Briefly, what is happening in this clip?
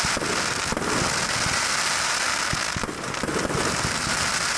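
Aerial fireworks bursting in quick succession: a near-continuous crackling and popping.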